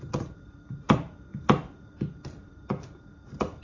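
Kitchen knife coarsely chopping toasted walnuts and almonds on a cutting board: a run of sharp knocks of the blade on the board, about two a second and unevenly spaced.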